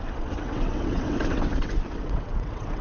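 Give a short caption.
A mountain bike (a 2021 Santa Cruz 5010) being ridden: wind buffeting the camera microphone in a constant low rumble, with frequent clicks and rattles from the bike over rough ground.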